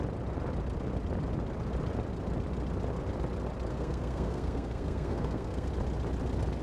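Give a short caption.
Zenith CH200 light aircraft's piston engine and propeller running at low power while taxiing, a steady low drone.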